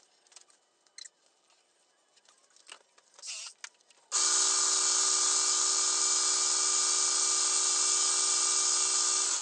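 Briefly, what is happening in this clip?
Large stationary belt sander shaping a foam body.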